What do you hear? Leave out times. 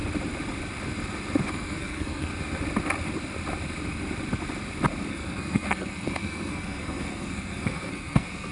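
iRobot Roomba robot vacuum running on bare wooden floorboards: a steady, noisy whir of its motor and brushes, with scattered sharp clicks and knocks as it bumps into the walls.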